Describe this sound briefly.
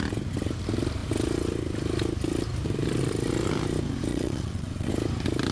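Enduro dirt bike engine running and revving on a rough trail, with clattering and scraping from the riding.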